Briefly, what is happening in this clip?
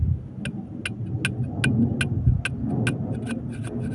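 A machete blade knocking and chopping at a fresh bamboo stick on a wooden block, in a long run of sharp, irregular knocks.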